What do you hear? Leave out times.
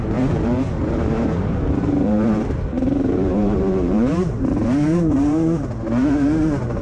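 Engine of a small Senior Mini class off-road racer, heard from an onboard camera, revving hard and dropping back over and over as it works through corners and gear changes, with wind and dirt noise over it.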